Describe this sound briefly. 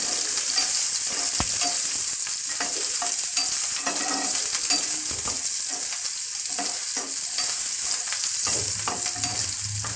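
Shallots sizzling in hot oil in a non-stick frying pan.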